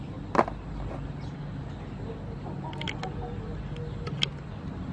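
Raw river prawns being cleaned by hand over a steel bowl of water: a few sharp clicks and snaps of shell and tool. The loudest comes about half a second in, a couple more near three seconds, and one about four and a half seconds in.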